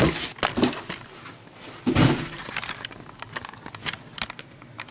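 A large toy box in a clear plastic bag being lifted out of a cardboard shipping box and set down: rustling plastic and cardboard scraping with scattered clicks and taps, loudest about two seconds in.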